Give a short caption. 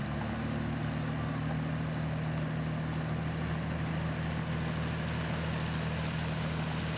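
Packard-built Rolls-Royce Merlin V-12 aero engine running on a trailer-mounted display stand.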